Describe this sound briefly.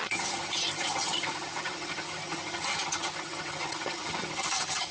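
Kitchen tap running into a stainless steel sink as things are washed under it, with scattered clinks and knocks of dishes.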